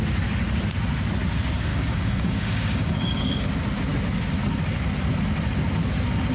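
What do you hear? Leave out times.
Engine of a moving vehicle running steadily through heavy rain, over a steady hiss of rain and tyres on the wet road.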